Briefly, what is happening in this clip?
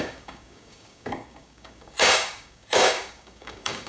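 Screwdriver prying and scraping along the seam of a Dell U3415W monitor's plastic back cover, with scattered small clicks and creaks.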